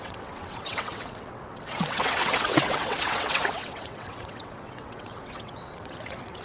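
Swimming-pool water splashing and lapping, with a louder stretch of splashing about one and a half seconds in that lasts nearly two seconds.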